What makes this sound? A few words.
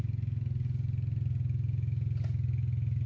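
ATV engine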